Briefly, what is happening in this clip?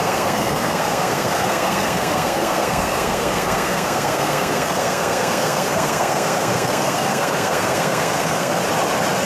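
Mountain stream running strong: a steady, even rush of flowing water.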